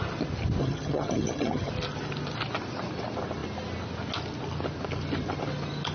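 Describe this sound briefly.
Close-up eating sounds of a person chewing pork curry and rice eaten by hand: wet mouth clicks and lip smacks scattered through.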